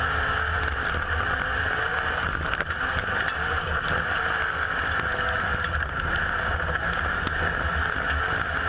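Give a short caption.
IMCA Modified dirt-track race car's V8 engine running hard at racing speed, heard from a camera in the cockpit: a loud, steady drone with wind noise and little change in pitch.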